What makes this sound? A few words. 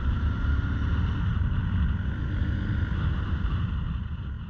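motorcycle engine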